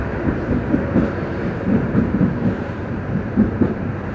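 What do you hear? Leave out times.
Stadtbahn light rail car running at speed, heard from inside the car: a steady rumble of wheels on rails with irregular knocks and clatter as the wheels pass over the track.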